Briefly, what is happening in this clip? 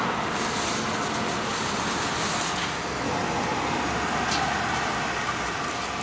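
Road traffic noise from vehicles on the street: a steady rumble and hiss of passing cars with a faint engine hum.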